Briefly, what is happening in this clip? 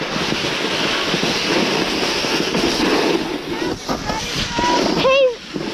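Snowboard scraping and carving over snow during a downhill run, with wind buffeting the microphone, the loudness rising and falling with each turn.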